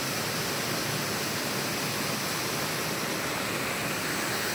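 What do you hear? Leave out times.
Small waterfall pouring off a rock ledge into a pool below: a steady rush of falling water.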